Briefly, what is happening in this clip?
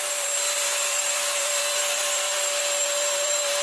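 Bissell CrossWave wet-dry multi-surface vacuum running while being pushed back and forth mopping a tile floor: a steady, even motor whine of constant pitch over a rushing suction hiss.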